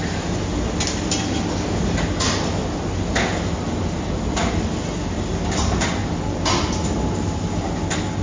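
Short sharp clinks and knocks, about one a second and unevenly spaced, as wet laundry is handled and dropped into the metal drum of a laundry centrifuge, over a steady low rumble.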